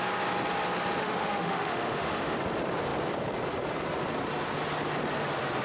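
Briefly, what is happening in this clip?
A boat engine running under a steady rush of water along the hull and wind buffeting the microphone.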